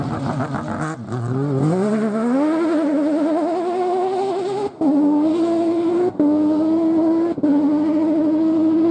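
Rally car engine at full attack on a dirt stage: revs sag as it slides through a muddy corner, then climb hard as it accelerates away. Three quick upshifts each cut the sound for an instant before it pulls on at high revs.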